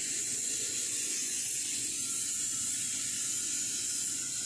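A loud, steady hiss, mostly high-pitched and even, with no rhythm or pitch to it.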